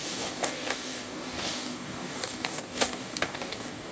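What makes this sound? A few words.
newspaper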